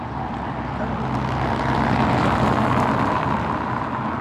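A vehicle passing by, its engine noise swelling to a peak about two seconds in and then fading away.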